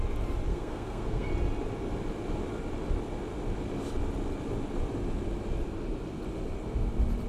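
Automatic scooter's engine running steadily while riding up a steep hill, with heavy wind rumble on the microphone.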